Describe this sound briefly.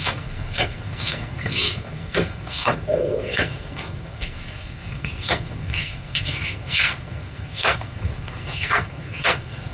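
Tarot cards being handled.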